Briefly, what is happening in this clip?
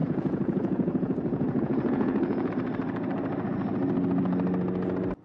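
A helicopter's turbine engine and rotor running as it flies low and close, with a thin high turbine whine over a steady low drone.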